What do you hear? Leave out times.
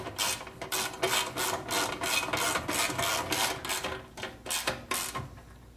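Hand socket ratchet clicking in quick runs as bolts on a small engine's starter shroud are tightened.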